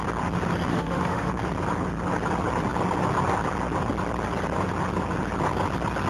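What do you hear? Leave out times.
TVR Wedge's Rover V8 burbling steadily while driving at town speed, heard from inside the car along with road and wind noise.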